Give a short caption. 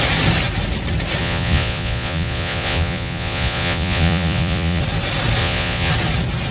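Steady noise of a car driving through heavy rain, heard from inside the cabin: engine and road noise with rain hitting the windshield.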